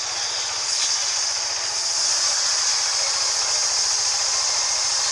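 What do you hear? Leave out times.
Sawmill band saw ripping a long timber slab lengthwise: a loud, steady running noise with a strong high hiss from the blade in the wood.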